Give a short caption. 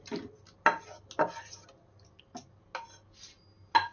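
A spatula scraping and knocking against a cooking pan and a glass bowl while potato curry is scraped out.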